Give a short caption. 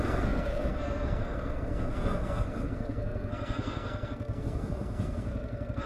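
Single-cylinder engine of a 2009 Kawasaki KLR650 motorcycle running on the road.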